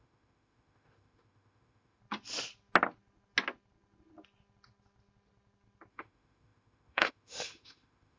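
Handling noises while topping up a small mower engine with oil: sharp clicks and knocks from a plastic oil jug and its spout, and two short hissing rustles, about two and a half and seven and a half seconds in.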